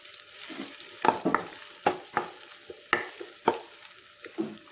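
Sliced Nendran banana sizzling in coconut oil in a frying pan, with a wooden spatula scraping and knocking against the pan about seven times at irregular intervals as it stirs.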